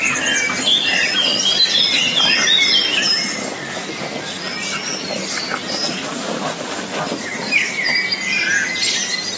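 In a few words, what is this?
dog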